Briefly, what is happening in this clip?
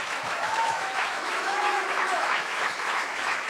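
Audience applause with a few voices calling out.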